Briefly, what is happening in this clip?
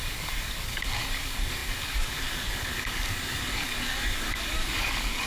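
Wind rumbling on the microphone of a moving bicycle, with road noise and a few sharp ticks scattered through.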